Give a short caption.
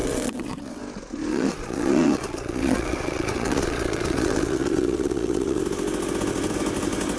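Dirt bike engine under load at low speed, its revs rising and falling as it crawls up a rocky climb.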